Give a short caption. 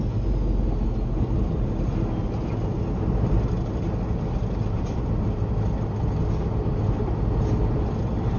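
A semi truck's heavy diesel engine running, heard from inside the cab.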